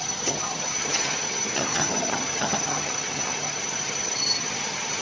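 Spiral paper core winding machine running: a steady mechanical whir with a constant high-pitched whine. A few clicks and knocks come about two to three seconds in, and a brief high tone sounds near the end.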